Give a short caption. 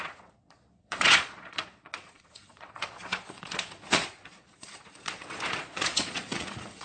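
Plastic wrap and tape on a new monitor crinkling and crackling in irregular bursts as they are peeled and handled, with a few sharp snaps and two brief pauses.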